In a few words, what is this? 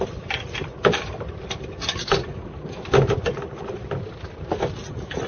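knocks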